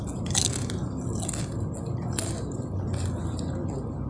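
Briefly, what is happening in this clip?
Close-up eating sounds of nasi Padang eaten by hand: chewing and mouth clicks with short sharp crackles as the hand works the rice on its paper wrapping.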